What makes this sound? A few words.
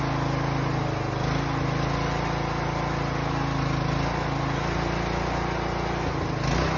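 lawnmower engine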